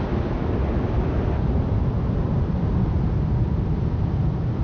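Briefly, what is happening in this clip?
Ocean surf breaking and washing over a rocky reef shore, with wind rumbling on the microphone.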